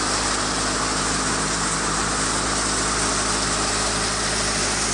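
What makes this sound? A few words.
tractor thresher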